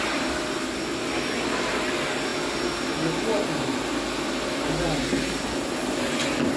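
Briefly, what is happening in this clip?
A canister vacuum cleaner running steadily with a faint whine.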